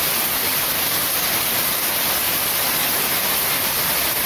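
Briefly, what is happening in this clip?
Steady rain falling on a corrugated metal roof, an even hiss of many drops.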